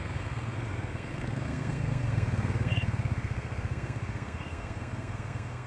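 A motorcycle engine running close by, loudest about two to three seconds in, over the steady rush of a fast-flowing river.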